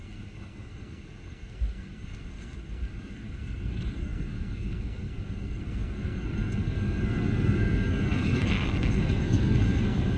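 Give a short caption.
Boeing 737-800 on its landing roll, heard from inside the cabin.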